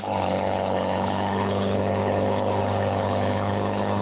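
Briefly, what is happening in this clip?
Portable petrol fire pump engine revving up and running at full throttle while the pump drives water through the attack hoses.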